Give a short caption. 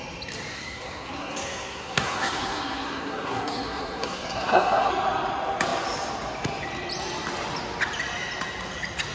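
Badminton rackets hitting a shuttlecock in a doubles rally: sharp, irregular smacks that echo in a large hall, over indistinct chatter from players around the courts.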